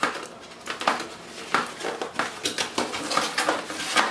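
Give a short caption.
A moulded packaging tray being handled while a gaming mouse and its cord are worked free of it by hand: a dense, irregular run of clicks, taps and scrapes.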